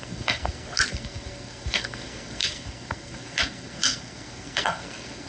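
Paper beak made of two foil party hats making about eight faint, short clicks and crinkles, unevenly spaced, as the wearer opens and closes his mouth and the two halves move.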